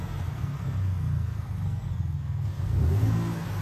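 Ford Raptor's 3.5L EcoBoost twin-turbo V6 engine revving. The pitch rises at the start, settles, then climbs again a little past halfway before dropping back near the end.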